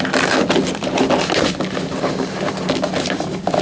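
Fabric-covered foam cheek pad rustling and scraping as it is pulled out of a motorcycle helmet shell, with several small sharp clicks as its snaps come free.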